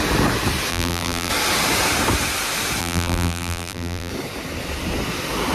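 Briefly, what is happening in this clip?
Road noise inside a moving lorry on a wet highway.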